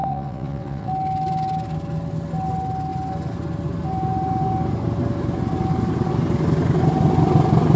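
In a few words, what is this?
diesel locomotive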